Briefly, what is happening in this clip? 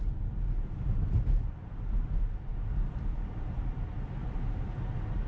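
Inside the cabin of a moving 2019 Lexus LS 500: steady road and tyre rumble with the 3.5-litre twin-turbo V6 running underneath. A few brief knocks break through.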